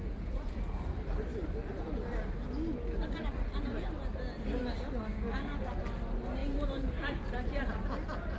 Taipei, Taiwan(TSA) - in the Airport
Songshan District, Taipei City, Taiwan, 9 November 2012